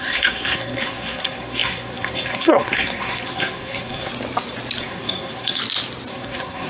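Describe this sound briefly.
Close-miked chewing and crunching of Caesar salad: crisp romaine lettuce and croutons being bitten and chewed, with many small wet mouth clicks.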